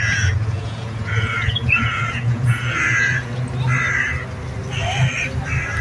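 A crow cawing: a run of about eight short, harsh caws, some in quick pairs.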